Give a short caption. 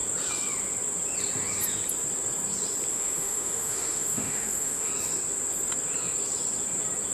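Steady, unbroken high-pitched drone of an insect chorus.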